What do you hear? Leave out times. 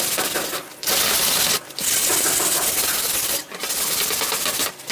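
Wooden picture frame being sanded by hand.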